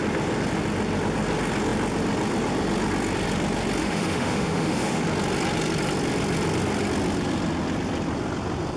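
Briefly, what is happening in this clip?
Twin ALCo WDM-3A diesel locomotives, each with a turbocharged V16 ALCo 251 engine, working hard under load: a loud, steady, heavy engine rumble.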